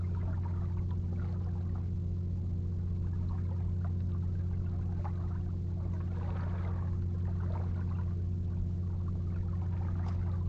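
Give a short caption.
A steady low hum with a clear pitch and overtones, unchanging throughout.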